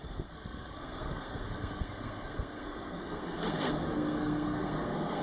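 Z 20500 double-deck electric commuter train starting to pull away: a low rumble with a few knocks at first, a brief hiss about three and a half seconds in, then a steady electric hum from its traction equipment sets in as it gathers speed.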